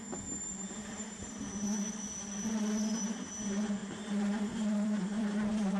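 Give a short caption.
Rhaetian Railway train running along the Bernina line, heard from an open carriage window.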